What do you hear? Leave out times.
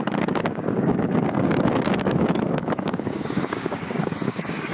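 Steady rushing wind buffeting the microphone at a moving car's window, with the car's road noise, crackling throughout, while an SNCF TER regional electric train passes close alongside on the adjacent track.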